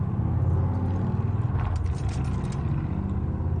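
Loud, steady low rumble, with a few faint clicks about two seconds in.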